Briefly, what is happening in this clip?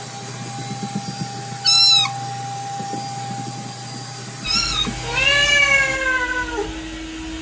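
Domestic cat meowing.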